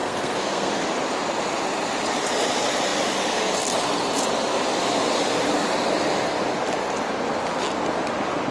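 Steady outdoor road-traffic noise from passing cars, an even hiss with no engine note up close, with a few faint clicks in the second half.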